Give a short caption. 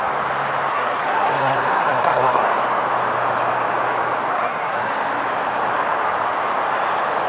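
Road traffic passing by on a country road.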